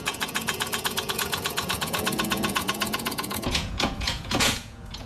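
Rapid, even mechanical clicking, about ten clicks a second, for about three and a half seconds, then a few knocks and one loud metal clunk near the end.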